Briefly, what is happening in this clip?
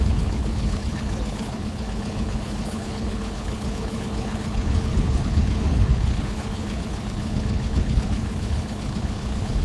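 A steady machine hum, a low drone with a higher tone above it, over a low rumble that swells and fades.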